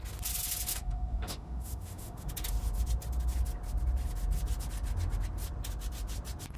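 Wide paintbrush stroking a black finish onto ash table pillars: a soft, repeated swish of bristles on wood.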